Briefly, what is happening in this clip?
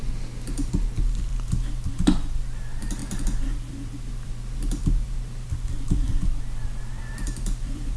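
Scattered computer mouse clicks and keyboard keystrokes at irregular intervals, over a steady low electrical hum.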